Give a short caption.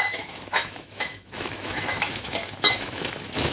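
Crumpled wrapping paper and plastic bags crinkling and rustling as hands move packed clothes around inside a cardboard parcel box.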